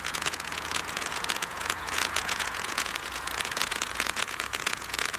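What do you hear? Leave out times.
Steady patter of light rain on a surface close to the microphone.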